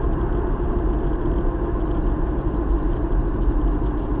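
A car driving along, its engine and tyre noise heard steadily from inside the cabin.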